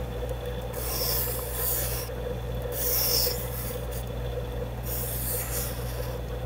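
Pencil scratching across paper in three drawn strokes, each about a second long, over a faint steady hum.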